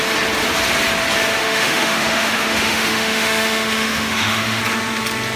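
Fully automatic horizontal hydraulic baler plant for waste cardboard running: a steady machine hum with several held tones over an even hiss, and a deeper hum joining about four and a half seconds in.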